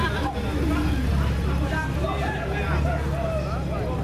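Honda Gold Wing motorcycle's flat-six engine running at low revs, a steady low hum as the bike moves off slowly, with people chatting over it.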